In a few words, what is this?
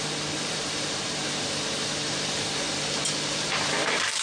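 frying pan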